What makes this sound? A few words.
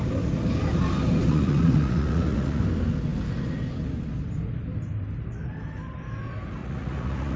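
bird, vehicle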